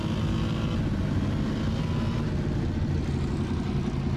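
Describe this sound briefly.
Quad (ATV) engine running close by under throttle.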